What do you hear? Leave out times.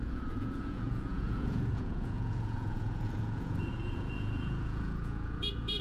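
Bajaj Platina motorcycle's single-cylinder four-stroke engine running steadily at low speed, heard from the rider's seat.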